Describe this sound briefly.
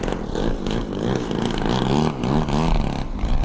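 RC aerobatic plane's engine and propeller, the pitch rising and falling over and over as the throttle is worked through 3D flying.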